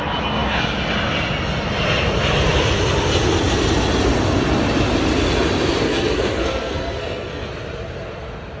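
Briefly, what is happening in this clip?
Four jet engines of an Etihad Airbus A380 on landing approach, passing low overhead.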